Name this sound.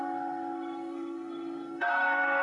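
church bell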